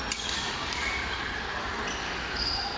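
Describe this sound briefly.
Echoing sports-hall ambience of badminton play.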